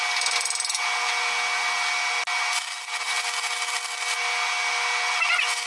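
Stick-welding arc from a 6011 electrode set at about 80 amps, giving a steady crackling hiss as a test bead is run.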